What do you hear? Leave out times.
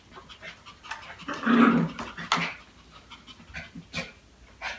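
Small dogs panting and snuffling while play-fighting with a cat, with scattered short scuffling clicks.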